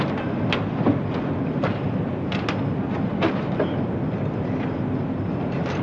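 Wet laundry being handled and hung on a line: scattered light clicks and knocks, irregular, over a steady background hiss.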